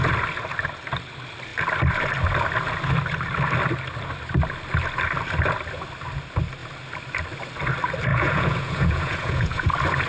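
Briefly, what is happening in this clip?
Whitewater rushing and splashing around a kayak running a rapid.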